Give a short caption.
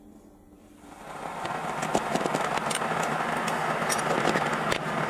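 Electric kettle heating water.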